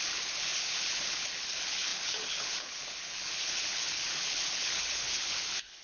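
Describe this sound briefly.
Sliced bell peppers and onions sizzling steadily in a hot skillet, with minced garlic just added on top.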